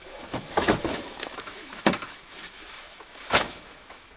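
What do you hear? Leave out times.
Gear being handled in and around a pickup truck: scattered knocks, clicks and rustling.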